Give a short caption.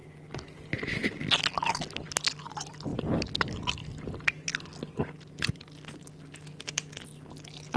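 Close-up biting and chewing of barbecued chicken wings: wet, sticky mouth clicks and smacks.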